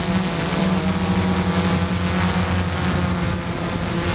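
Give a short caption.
Gaui 330X quadcopter's brushless motors and propellers whining steadily, heard from the camera mounted on board. The pitch dips and rises at times as the throttle and yaw change, over a steady rush of prop wash.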